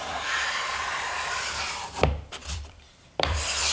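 Replaceable-blade Japanese hand plane (kanna) drawn along the edge of a board, taking a shaving. There is one long stroke of about two seconds, a knock, then a second, shorter stroke near the end. The blade, just set slightly further out, now cuts cleanly.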